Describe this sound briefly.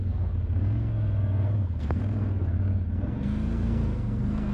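Can-Am Outlander XMR 850 ATV's V-twin engine running while being ridden, its pitch rising and falling again and again with the throttle.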